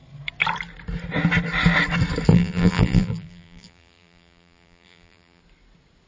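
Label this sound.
water splashing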